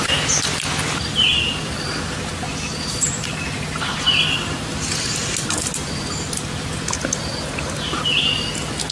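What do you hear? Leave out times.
Close-up eating and prawn-peeling sounds: sharp clicks and smacks as boiled prawns are eaten and their shells pulled off by hand.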